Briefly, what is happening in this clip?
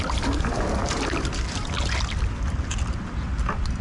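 A hooked fish splashing and thrashing at the water's surface as it is pulled in on a hand pole.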